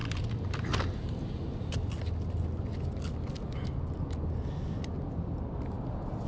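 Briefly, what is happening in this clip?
Light metallic clicks and clinks as a 3/16-inch drill bit is picked from a plastic bit case and fitted into a cordless drill's keyless chuck, over a steady low vehicle rumble.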